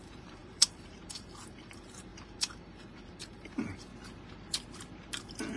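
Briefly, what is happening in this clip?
Biting into a crisp, sauced fried chicken wing and chewing it, with scattered sharp crunches and wet mouth clicks.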